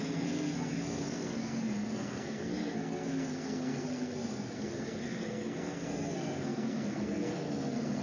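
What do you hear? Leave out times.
Several 410 winged sprint car V8 engines running together around a dirt oval, a loud overlapping drone whose pitch keeps rising and falling as the cars throttle through the turns and down the straights.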